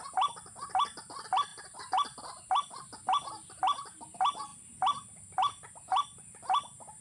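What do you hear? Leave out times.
White-breasted waterhen calling.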